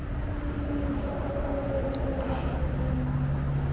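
Steady low hum of a motor vehicle's engine running, with the tone shifting lower about three seconds in.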